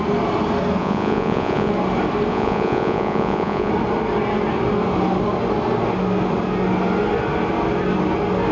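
Loud, continuous rumbling noise drone with faint low held tones underneath, even and unbroken throughout.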